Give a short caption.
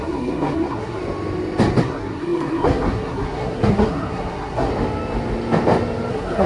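Meitetsu Bisai Line electric train heard from inside the car as it pulls away and gathers speed.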